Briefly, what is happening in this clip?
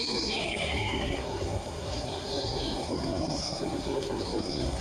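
Wild birds calling.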